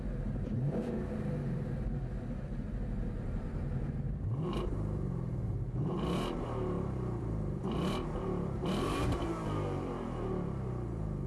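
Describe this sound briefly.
Ford Mustang GT's 5.0-litre V8 exhaust.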